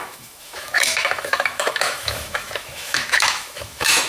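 Small metal parts and a spanner clinking and tapping as they are handled at a plunge router's collet and base: irregular sharp clicks, starting about a second in.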